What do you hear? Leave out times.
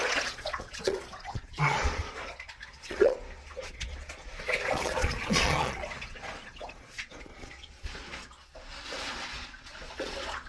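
Shallow cave water sloshing and splashing in irregular bursts as someone crawls through it on hands and knees.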